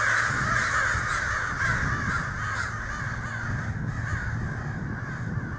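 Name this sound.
crow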